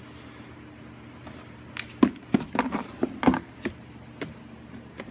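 Sharp clicks and knocks of hard plastic as the air box lid is handled and a battery screwdriver is set onto its bolts, starting about one and a half seconds in and coming irregularly, several in a row.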